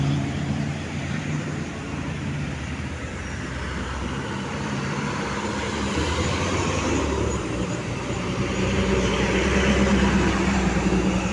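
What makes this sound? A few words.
truck traffic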